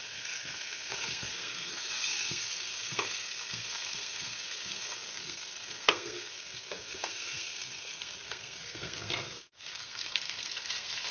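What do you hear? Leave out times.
Salmon fillets sizzling steadily as they fry in a pan, with an occasional brief clink of a slotted metal spatula turning them.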